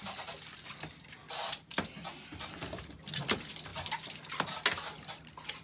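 Irregular clicks, knocks and rattles from a large conventional fishing reel being cranked and the rod being handled while a fish is fought, over a steady low hum.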